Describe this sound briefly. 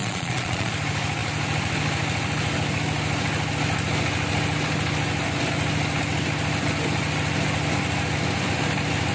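Band sawmill running with a steady, loud drone, its band blade sawing along an old teak log.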